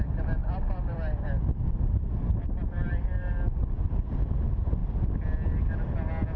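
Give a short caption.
Airflow buffeting the microphone of a camera flying under a paraglider, a loud steady low rumble, with brief faint warbling tones coming and going over it.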